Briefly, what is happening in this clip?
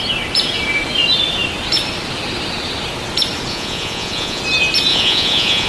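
Songbirds singing in a morning chorus over a steady outdoor hiss.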